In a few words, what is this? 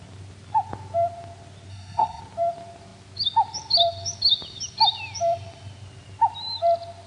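cuckoo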